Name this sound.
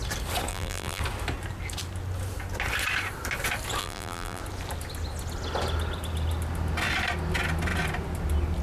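bicycle wheel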